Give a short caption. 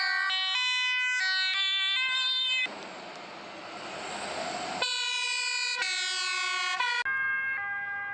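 Dutch police cars' two-tone sirens, the pitch stepping back and forth between two notes as the cars drive past.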